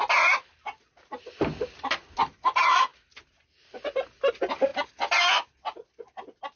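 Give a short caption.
Chickens clucking in a coop.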